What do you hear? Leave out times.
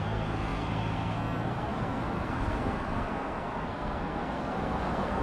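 City street traffic: cars passing, their tyre and engine noise swelling and fading as each goes by.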